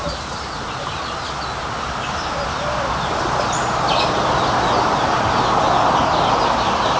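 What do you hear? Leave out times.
Chickens clucking in the background.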